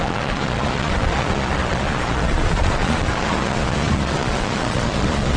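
Steady rushing of a waterfall and the stream running out of its gorge, with gusts of wind buffeting the microphone, strongest about three seconds in.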